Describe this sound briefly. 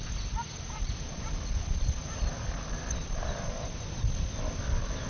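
Wind buffeting the microphone with a low, uneven rumble, under a steady high-pitched insect trill.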